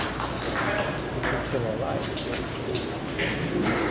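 Table tennis rally: the celluloid ball clicking sharply off the paddles and the table in an irregular series of hits, with voices in the hall behind.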